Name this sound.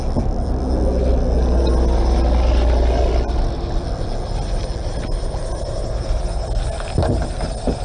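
boat deck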